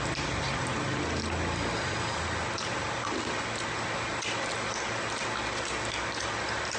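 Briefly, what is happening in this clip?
Close-up eating sounds: hands picking at food with small clicks and smacks of chewing.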